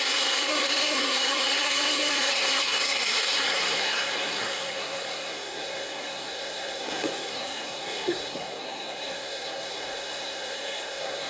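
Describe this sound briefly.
Multi-spindle CNC router working a wood panel: high-speed spindle motors whining over the hiss of the cutting.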